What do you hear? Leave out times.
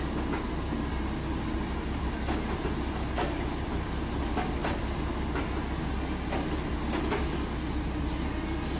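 Tracked excavator's diesel engine running under load as its bucket rips a tree stump out of the ground.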